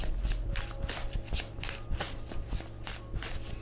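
A deck of tarot cards being shuffled by hand: an irregular run of quick card flicks and taps.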